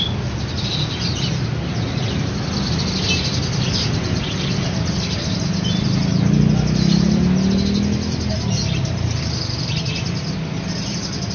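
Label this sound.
songbirds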